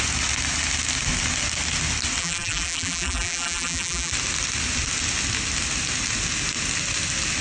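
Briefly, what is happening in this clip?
Shrimp fried rice sizzling in a hot pan: a steady hiss with fine crackles.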